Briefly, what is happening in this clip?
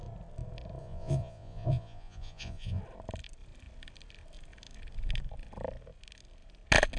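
Muffled underwater sound of a snorkeling spearfisher.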